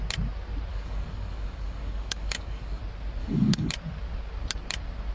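Computer mouse clicking: four pairs of sharp clicks, the two of each pair a fraction of a second apart, with a soft low thud about three and a half seconds in, over a faint steady low hum.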